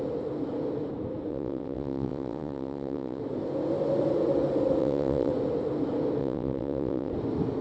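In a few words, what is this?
ambient drone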